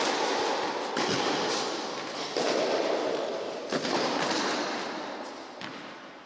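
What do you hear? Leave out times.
Tennis ball struck by rackets in an indoor hall.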